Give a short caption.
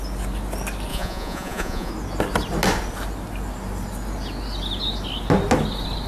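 Birds chirping in the background throughout, with a few sharp knocks and taps as a cardboard perfume box and its glass bottle are handled.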